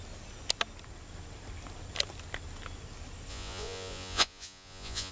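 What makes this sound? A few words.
clicks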